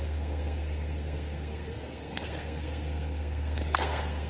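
Cricket bat striking a ball with a sharp crack near the end, after a lighter click about a second and a half earlier, over a steady low rumble.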